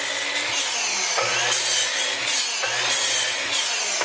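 Electric sliding compound miter saw running and cutting through wood, its motor whine dipping and recovering a few times as the blade is loaded.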